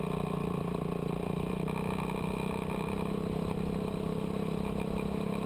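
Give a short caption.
Quarter midget race car's small engine running steadily, heard from on board, its pitch rising and falling a little as the car laps at an even pace.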